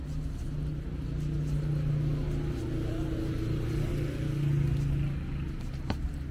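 Street traffic with a nearby motor vehicle engine running at a steady pitch, growing louder to a peak about four and a half seconds in, then fading, with one sharp click near the end.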